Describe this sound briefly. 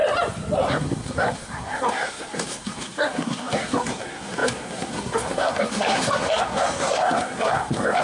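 Chimpanzees calling excitedly: a long run of quick, repeated hoots and calls.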